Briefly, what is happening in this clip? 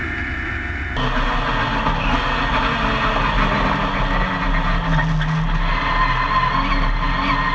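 In-cockpit sound of a classic Mini racing car's A-series four-cylinder engine running hard on track.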